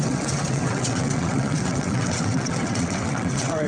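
Roller coaster train climbing its lift hill: a steady, heavy mechanical rattle from the lift and the car's wheels on the track.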